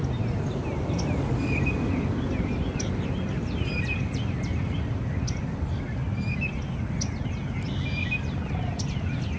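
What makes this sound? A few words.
birds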